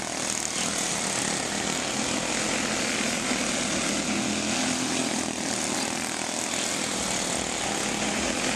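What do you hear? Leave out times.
Several quarter midget race cars' small engines buzzing together as the pack laps a small oval, the level swelling and dipping slightly as the cars come around.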